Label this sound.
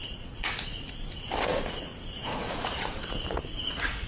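cricket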